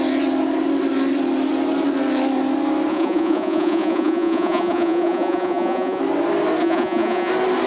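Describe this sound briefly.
A pack of BMW M1 Procar racers' straight-six engines running hard at high revs.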